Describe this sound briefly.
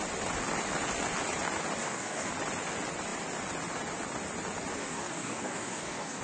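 Floodwater rushing across a road: a steady, noisy rush of moving water.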